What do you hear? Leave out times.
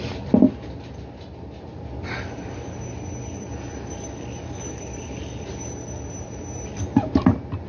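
Fidget spinner being handled and flicked close to the microphone.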